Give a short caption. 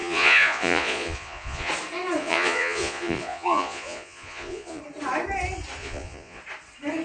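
Children's voices talking and calling out, the words indistinct.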